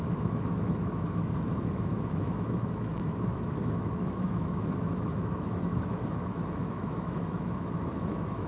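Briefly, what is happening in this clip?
Steady road and engine noise of a car driving along, heard from inside the cabin.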